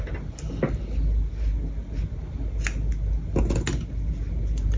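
Scissors snipping through cotton crochet yarn, a few short sharp clicks about two and a half and three and a half seconds in, after soft rustling as the yarn is pulled out long.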